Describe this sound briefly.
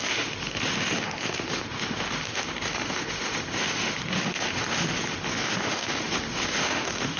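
Plastic courier mailer bag being crinkled and pulled open by hand, a continuous crackling rustle in uneven bursts.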